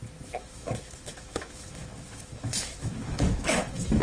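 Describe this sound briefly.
Handling noise at the webcam: a few light clicks.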